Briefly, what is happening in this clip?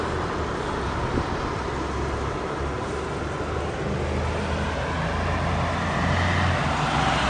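Road traffic: passing cars, their tyre and engine noise swelling and fading as they go by.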